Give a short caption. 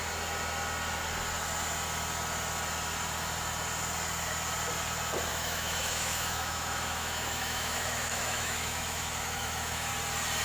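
Upholstery-cleaning machine running steadily, its suction drawn through a hose and a hand upholstery tool.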